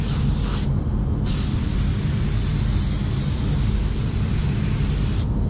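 Compressed-air spray gun hissing as it sprays fade-out thinner to blend the edge of the clear coat. The trigger is released briefly about a second in, then there is a longer pass that cuts off near the end, over a steady low rumble.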